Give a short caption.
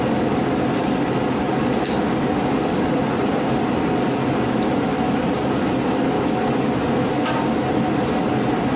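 A steady mechanical drone, like a fan or blower, running loudly, with a handful of brief sharp rips of masking tape being pulled from the roll and torn while the tape is laid.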